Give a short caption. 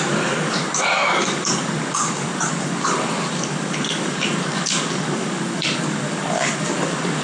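Close-up eating sounds of a person eating spicy instant noodles with chopsticks: wet mouth clicks and smacks at irregular intervals.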